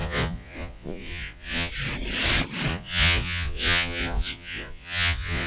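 Handheld eraser wiped back and forth across a whiteboard: a run of rubbing swishes, about one or two strokes a second.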